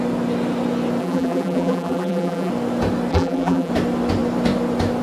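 Microwave oven running with a steady hum while it melts butter. About halfway through, a light tapping starts, about three taps a second.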